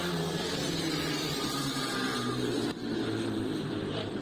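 Several ice speedway motorcycles racing round the ice track, their single-cylinder engines running loudly and steadily, the pitch shifting as the bikes go through the turns.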